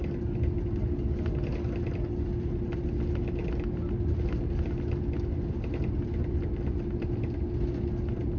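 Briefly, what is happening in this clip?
Airbus A330-300 taxiing, heard from inside the cabin over the wing: a steady engine hum at taxi power over the low rumble of the wheels rolling on the taxiway, with a few brief louder swells.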